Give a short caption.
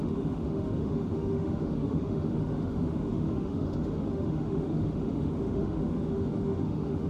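Cabin noise of a Boeing 737-500 on the ground: its CFM56 turbofan engines running at idle, a steady low hum with a constant mid-pitched tone through it.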